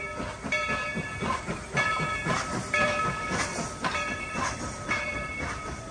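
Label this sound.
locomotive bell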